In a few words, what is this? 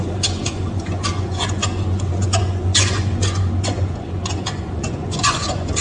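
spatula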